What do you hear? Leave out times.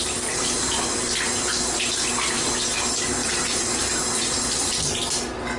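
Bathroom exhaust fan humming steadily.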